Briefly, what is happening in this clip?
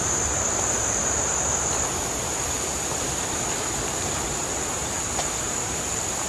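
A steady, high-pitched chorus of insects droning over a low rumble.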